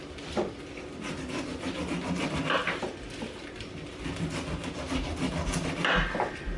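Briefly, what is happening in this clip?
Kitchen knife cutting the rind off a whole pineapple, with rubbing, scraping cuts and a few sharp knocks of the blade on the wooden board.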